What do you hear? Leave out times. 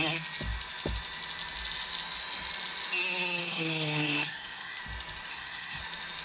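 High-speed rotary carving tool running with a steady high whine.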